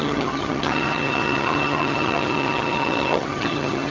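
Canon D520 multifunction printer running a multi-page scan, moving from one page to the next. Its mechanism runs with a steady high whine from about a second in until just past three seconds, with a click where the whine starts and another where it stops.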